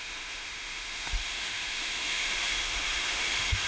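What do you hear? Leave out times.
Ride down an enclosed plastic water slide.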